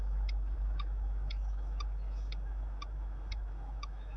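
Clock ticking steadily, about two ticks a second, alternating tick and tock with every other tick a little lower.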